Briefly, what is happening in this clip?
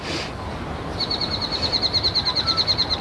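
Garden birdsong.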